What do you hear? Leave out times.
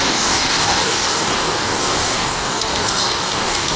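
Swollen, fast-flowing floodwater of a river rushing steadily.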